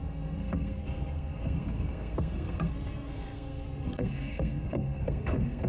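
City bus under way from a stop: steady low engine-and-drivetrain rumble with a faint whine. A couple of single knocks, then several quick rattles and knocks in the last two seconds.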